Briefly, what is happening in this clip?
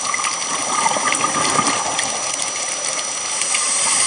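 A scuba diver's regulator breathing heard underwater.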